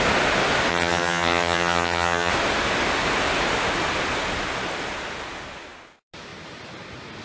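Rushing rumble of a train receding into a tunnel, fading slowly over several seconds and then cut off abruptly about five and a half seconds in, leaving a fainter steady hiss of wind.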